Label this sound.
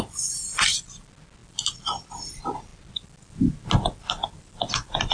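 stylus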